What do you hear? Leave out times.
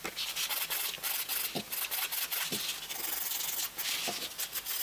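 Hand nail file rasping against the sides of a gel nail extension in quick back-and-forth strokes, narrowing the nail.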